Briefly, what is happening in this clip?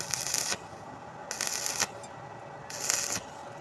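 Stick welding on steel angle iron.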